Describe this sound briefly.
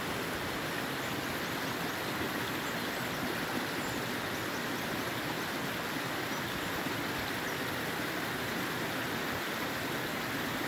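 Small stream splashing down a short cascade over rocks, a steady rush of water.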